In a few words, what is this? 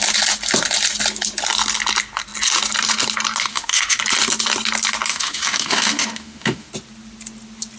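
card pack wrapper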